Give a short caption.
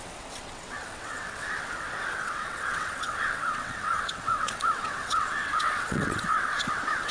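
A flock of birds calling at once.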